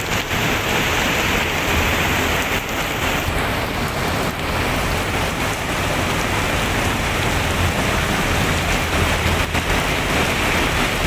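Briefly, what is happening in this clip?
Heavy rain pouring steadily onto a wet paved street and brick pavers.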